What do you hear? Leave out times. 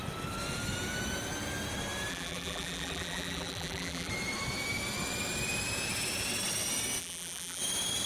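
Align T-Rex 450 RC helicopter's electric motor and four-blade rotor spooling up.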